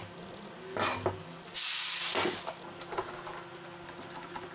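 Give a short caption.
Metal clicks and knocks of bar clamps being set on a plywood board.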